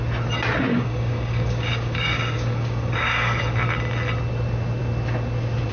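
Dinner plates being handled on a kitchen counter: a knock about half a second in, then two short stretches of light scraping and rubbing, over a steady low hum.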